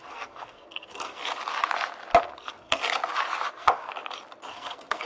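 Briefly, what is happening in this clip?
Wooden spatula stirring frozen blueberries coated in sugar and cornstarch in a stainless steel saucepan: uneven scraping with sharp clicks of the frozen berries against the metal.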